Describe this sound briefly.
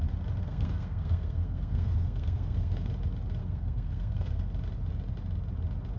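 Double-decker bus heard from the upper deck while under way: the engine's steady low drone with road and cabin noise.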